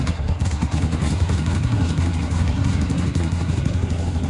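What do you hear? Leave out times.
Rebuilt Harley-Davidson Shovelhead V-twin running through custom exhaust pipes, a steady run of firing pulses.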